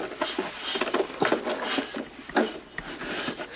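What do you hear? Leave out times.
Parking brake cable end and its metal retaining clip being worked by hand into a bracket.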